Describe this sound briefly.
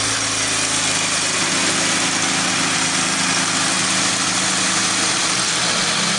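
A 1990 Jaguar XJS's fuel-injected 5.3-litre V12 idling steadily at about 900 rpm, very smooth after a fresh tune-up with new plugs, wires and cap.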